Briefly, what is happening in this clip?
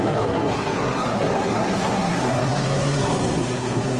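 Several street stock race cars' V8 engines running hard around a dirt oval, with overlapping engine notes rising and falling as the cars go through the turns.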